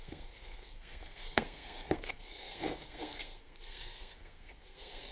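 A cotton rag rubbing and wiping old grease out of an angle grinder's gearbox housing, with a few light knocks from the parts being handled.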